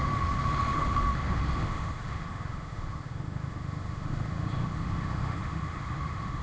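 Low, dull rumble of a Yamaha R15 V3's single-cylinder engine and road noise while riding slowly in traffic, with a faint steady whine above it.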